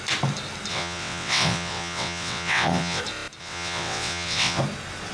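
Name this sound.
rolling pin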